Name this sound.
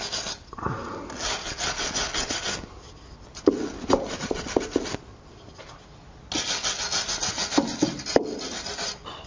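wire brush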